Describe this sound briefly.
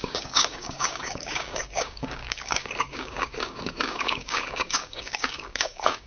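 Close-miked crunching and chewing of crispy fried chicken: bite after bite of the crisp coating, the crunches coming thick and fast.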